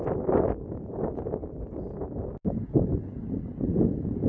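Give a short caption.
Gusty wind buffeting the microphone, a rumbling rush that swells and falls.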